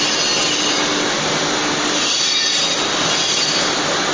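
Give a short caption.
Belt conveyor with an electric geared-motor drive running, carrying a sack along and up an inclined loader section. A steady mechanical running noise.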